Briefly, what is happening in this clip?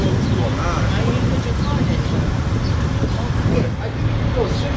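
Motorcycle engine idling, a steady low rumble.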